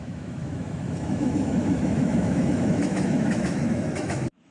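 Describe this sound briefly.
Tatra T5C5 trams running past on ballasted track, wheels rumbling and clattering over the rails as they near.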